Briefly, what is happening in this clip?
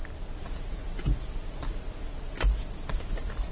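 Panini Prizm basketball cards being flipped through by hand, their edges giving faint, scattered clicks and ticks as each card is slid off the stack.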